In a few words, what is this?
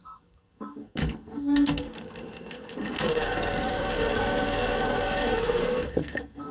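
sewing machine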